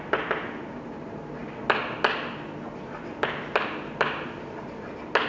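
Chalk tapping against a blackboard as words are written: about nine sharp, irregularly spaced taps, often in close pairs, each fading quickly.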